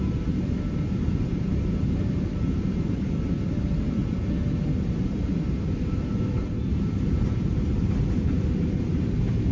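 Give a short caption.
Cabin noise of a Boeing 777-300ER on landing: a steady rumble of its GE90 engines and the airflow.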